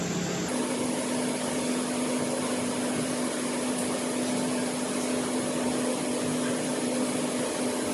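Steady mechanical hum with hiss, like a running fan or household appliance. About half a second in, the hum's pitch steps up slightly and then holds.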